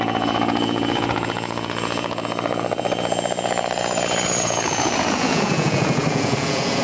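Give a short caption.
Mil Mi-2 helicopter's twin turboshaft engines and main rotor in a low, close flypast: a steady turbine whine over the fast chop of the rotor blades.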